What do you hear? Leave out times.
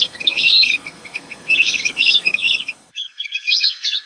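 A flock of lesser whistling ducks calling, many high whistled calls overlapping in rapid, uneven bursts.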